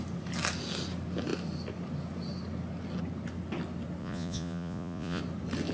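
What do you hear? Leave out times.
A person biting into and chewing a piece of crispy-coated fried chicken.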